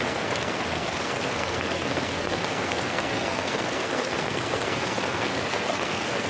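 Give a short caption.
Heavy rain falling steadily, a dense even hiss of downpour.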